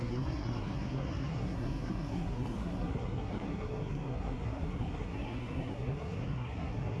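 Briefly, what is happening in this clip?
Inside the cabin of a 1999 Honda Civic 1.5 VTEC at high speed: the four-cylinder engine runs steadily under heavy wind and road noise.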